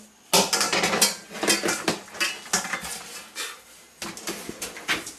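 Bowls and a metal colander knocking and clattering together in a kitchen drawer as a bowl is rummaged out, a quick irregular run of clanks for about five seconds.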